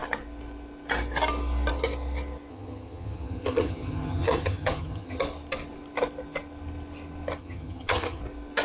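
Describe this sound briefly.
Hand tin snips cutting thin 0.8 mm mild steel sheet: a series of irregular sharp clicks as the blades bite and close, over a faint steady hum.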